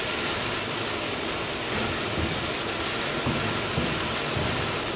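Shrimp and spices sizzling in a frying pan as a spatula stir-fries them: a steady hiss with a few soft scrapes and knocks of the spatula against the pan.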